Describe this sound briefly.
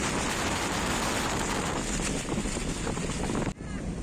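Strong wind buffeting the microphone over heavy surf on a rough, monsoon sea.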